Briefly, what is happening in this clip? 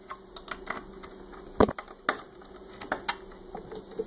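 Scattered small clicks and taps of wire ends and a screwdriver being worked into the screw terminal block of a metal-cased switching power supply, irregular.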